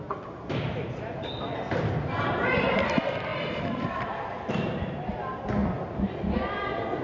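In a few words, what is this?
volleyball game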